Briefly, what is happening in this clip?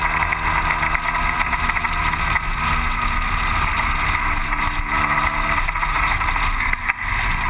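A 1960 Cooper T-52 Formula Junior's BMC A-series four-cylinder engine at racing speed, heard onboard over heavy wind noise on the microphone.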